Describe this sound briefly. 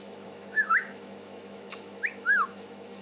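Budgerigar chattering: soft clicks and a few short whistled chirps that glide down and up in pitch.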